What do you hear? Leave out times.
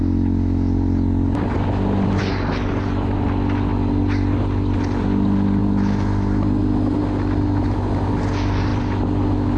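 CF Moto 450L ATV engine running under throttle on a trail ride, its pitch stepping up and down several times as the throttle changes. Scattered knocks and rattles come through.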